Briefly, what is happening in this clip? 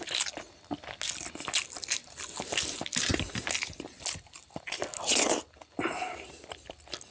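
Close-miked chewing and biting of a person eating rice with curry and fried pork by hand: irregular wet mouth sounds, with a few louder, sharper ones.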